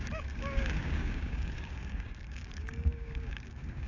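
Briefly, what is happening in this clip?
Wind buffeting the microphone of a pole-mounted action camera as a skier runs through deep powder snow, with the skis swishing through the snow.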